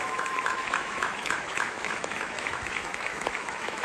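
Audience applauding: dense, steady clapping from a large crowd, with a high held cheer over it in the first second.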